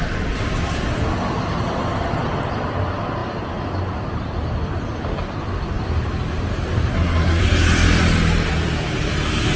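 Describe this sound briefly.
City street traffic: motorbikes, tuk-tuks and cars running by over a steady low rumble.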